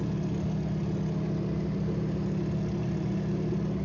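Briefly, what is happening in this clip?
Yak-52's nine-cylinder Vedeneyev M-14P radial engine and propeller running steadily in flight, a loud, unchanging drone heard from inside the cockpit.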